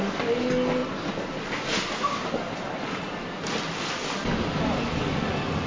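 Shop ambience: a steady background hum with faint voices of other shoppers, and a low rumble that comes in about two-thirds of the way through.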